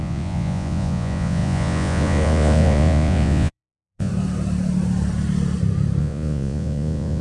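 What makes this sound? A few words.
vehicle engine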